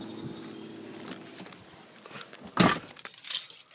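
A car door being shut with a single loud thump about three quarters of the way in, followed by keys jangling as the driver settles into the seat.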